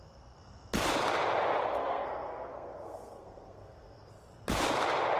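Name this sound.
pistol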